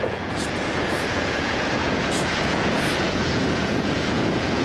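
Motorcycle running under way, a steady engine rumble mixed with rushing wind noise.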